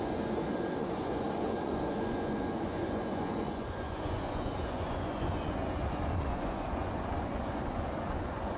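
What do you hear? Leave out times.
Boeing 737-200's twin Pratt & Whitney JT8D-15A turbofan engines running at taxi idle, a loud rumble with a steady high-pitched whine.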